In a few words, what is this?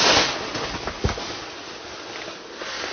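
clothing rustle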